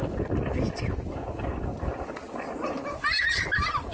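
Indistinct low talking and murmuring from people close by. About three seconds in there is a brief high-pitched voice.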